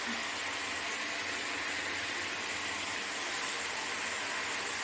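Mixed vegetables sizzling steadily as they fry in an aluminium kadai on a gas stove.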